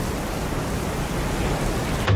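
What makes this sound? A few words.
rain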